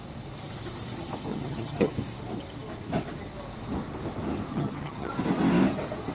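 Diesel light-rail train rolling slowly past with a steady low rumble, its wheels giving a few sharp clunks on the track about two, three and four seconds in, and a louder surge of noise near the end.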